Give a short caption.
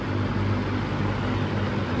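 Lasko Weather-Shield box fan with its grills off, its PSC motor running on low speed. A steady low motor hum sits under an even rush of air from the spinning blade.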